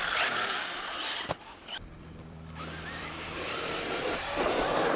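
Electric RC trucks running on dirt: motors whining up and down in pitch over a rush of tyre and dirt noise, broken by abrupt cuts about one and a half seconds in. Near the end a truck revs hard as it launches off a dirt jump.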